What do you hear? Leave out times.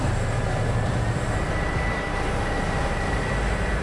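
Komatsu PC-8000 mining excavator's diesel engines running steadily as it crawls off a heavy-haul transporter: a constant low drone with a thin, held high whine.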